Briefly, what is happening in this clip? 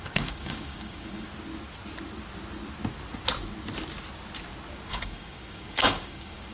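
Clear slime being kneaded and stretched by hand with pigment powder worked into it.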